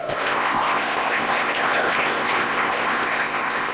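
Audience applauding, a steady clapping of many hands in a large hall.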